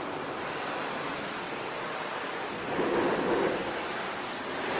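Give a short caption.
Self-service car wash pressure-washer lance spraying high-pressure water onto a foam-covered car.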